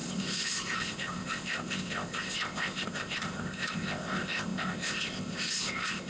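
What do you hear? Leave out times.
Wire whisk scraping and clinking against a cast iron skillet in quick, uneven strokes, stirring flour into hot sausage grease to make a roux.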